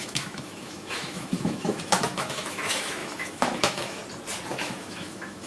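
A puppy scampering on a wooden floor during play: scattered claw clicks, scrabbling and light knocks, irregular throughout.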